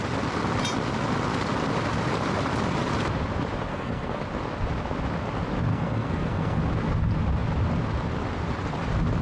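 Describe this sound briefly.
Heavy downpour pelting a tent flysheet: a dense, steady hiss of rain.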